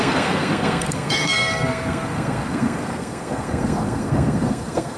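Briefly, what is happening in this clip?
Thunder crash and rumble.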